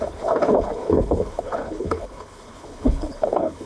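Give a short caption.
Water sloshing and splashing irregularly against a sea kayak, in uneven surges, with low rumbling underneath.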